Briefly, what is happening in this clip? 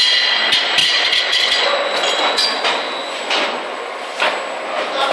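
Automatic tin can filling and capping line running: square metal tins clank and knock against each other and the conveyor.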